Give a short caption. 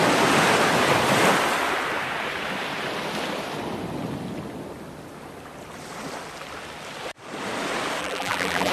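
Ocean surf.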